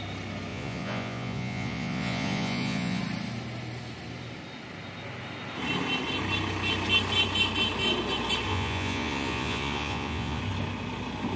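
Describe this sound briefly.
JCB backhoe loader's diesel engine running as the machine works.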